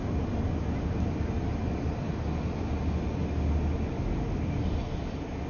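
Outdoor background ambience: a steady low rumble with no distinct events.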